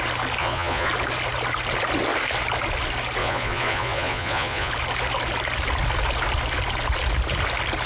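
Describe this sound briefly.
Steady trickling and running of water in a koi pond.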